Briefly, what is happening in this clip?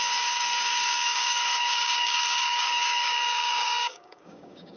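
Wood lathe running with a steady motor whine.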